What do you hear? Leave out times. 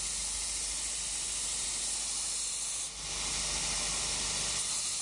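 Electric belt grinder running, its abrasive belt hissing steadily as a rusty steel cleaver blade is ground against it, with the motor's low hum underneath. The sound changes abruptly several times.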